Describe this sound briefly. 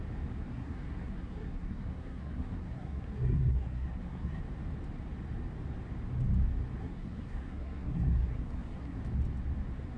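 Steady low in-cab rumble of a Scania S 500 truck driving at highway speed: engine and road noise. A few brief louder low swells rise out of it in the first two-thirds.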